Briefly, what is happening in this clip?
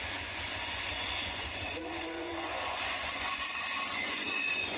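ALCO diesel locomotives working hard under load with a passenger train, their engine throb growing louder as they approach. As the passenger cars pass on the curve, wheel flanges squeal and the wheels click over the rail joints.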